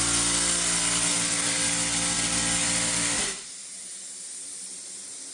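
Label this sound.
machine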